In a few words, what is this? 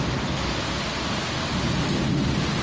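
rumble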